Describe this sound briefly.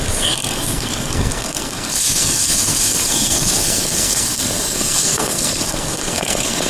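Road bike riding on a wet road in the rain: a steady hiss of tyres and spray, with the freewheel ratcheting while coasting. A few sharp knocks from the bike break through.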